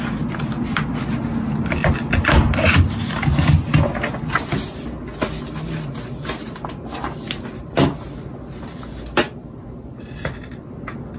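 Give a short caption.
Canon ink-tank inkjet printer printing a page.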